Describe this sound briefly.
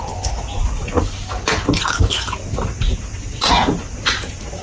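Chewing and biting on pork leg and rice, with frequent sharp wet mouth clicks.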